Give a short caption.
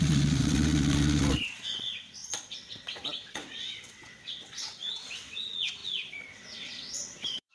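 Sport motorcycle engine running steadily.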